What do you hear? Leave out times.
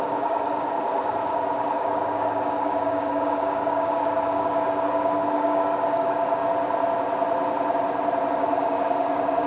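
Hotpoint Ultima WT960 front-loading washing machine spinning its drum at about 800 rpm in the intermittent spin between rinses: a steady motor whine made of several tones.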